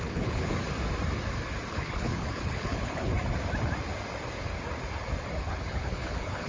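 Small Gulf of Mexico waves breaking and washing up the beach in a steady rush, with wind rumbling on the microphone.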